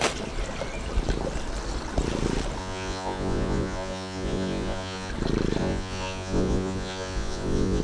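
Domestic cat purring right at the microphone, in a steady in-and-out rhythm of about one pulse a second, starting about one and a half seconds in.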